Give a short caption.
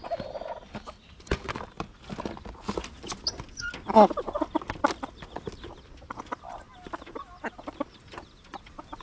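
Hens clucking and giving short calls around a feed tray, mixed with scattered clicks and knocks of the plastic tray being handled and pecked.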